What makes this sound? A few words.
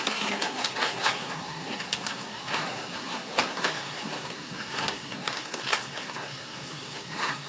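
frying food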